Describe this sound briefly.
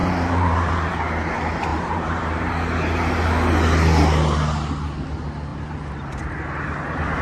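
Road traffic on the coastal road: cars pass one after another, each swelling and fading.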